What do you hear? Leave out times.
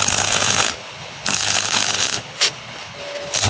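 Electric arc welding on steel: a steady crackling hiss from the arc. It stops and restarts several times as the welder breaks off and strikes the arc again.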